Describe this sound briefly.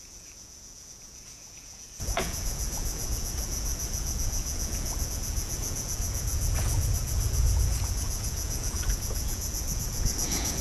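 Insects droning in a steady high chorus, over a constant low rumble and a few sharp clicks.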